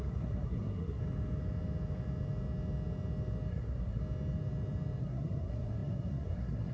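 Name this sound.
jet engine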